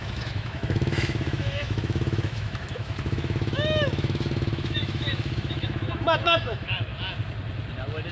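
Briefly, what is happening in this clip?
Small low-capacity underbone motorcycle engine running under load and unable to pull the bike up a slippery dirt slope while it is pushed from behind. The engine note holds fairly steady throughout, with voices over it at times.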